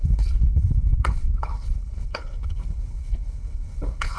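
Metal ladle stirring a thick cream sauce in a steel wok, with several sharp knocks of metal on the pan in the first two seconds and a brief scrape near the end, over a loud steady low rumble.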